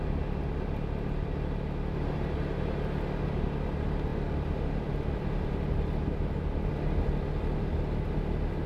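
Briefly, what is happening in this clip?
Small 250cc motorcycle engine running at a steady pace while riding along a road, with a steady low drone under wind and road noise.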